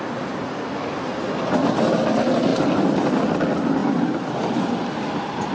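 Tatra T3 tram running past on its rails: a steady rumble of wheels and running gear that swells in the middle as the car goes by, then cuts off sharply.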